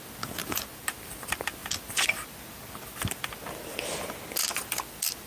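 Handling noise from the recording device as it is gripped and moved: a scattered string of light clicks and taps. The louder ones come about half a second in, around two seconds in, and near the end.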